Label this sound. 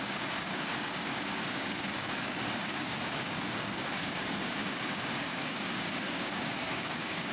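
waterfall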